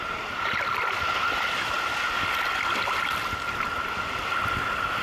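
Small sea waves lapping and sloshing against a camera held at the waterline: a steady splashy wash with many small splashes, over a faint steady high tone.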